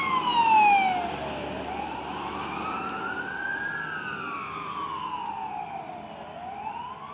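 Fire truck siren wailing, its pitch rising and falling in slow sweeps of about four to five seconds each. Loud as the ladder truck passes, then about a second in it drops away and goes on more faintly as the truck drives off.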